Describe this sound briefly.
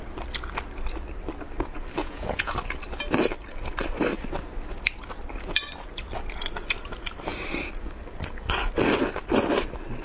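Close-miked slurping and chewing of hot and sour glass noodles (suan la fen): repeated short, wet slurps and mouth noises.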